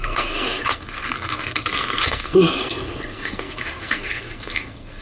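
Small cardboard box being opened by hand: light rustling and scraping of thin card, with a few sharp clicks as the tucked end flap is worked loose. The loudest click comes a little after two seconds in.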